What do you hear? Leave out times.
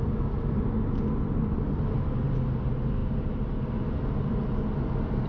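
Mercedes-Benz C200 Coupe's turbocharged four-cylinder engine and road noise at a steady cruise, heard from inside the cabin.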